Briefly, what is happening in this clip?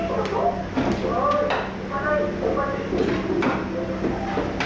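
Indistinct voices talking in the background, with scattered clicks and knocks from kitchen work and a steady low hum underneath.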